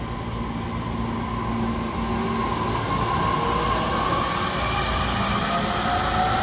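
E231-series electric commuter train pulling out and accelerating: the traction motors' whine climbs steadily in pitch and grows louder over a low running rumble.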